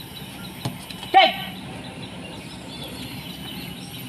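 A single short, loud shouted call from a person, a little over a second in. Behind it a low steady outdoor background with faint bird chirps.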